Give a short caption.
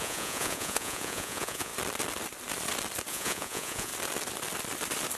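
Steady heavy rain falling, a dense continuous patter.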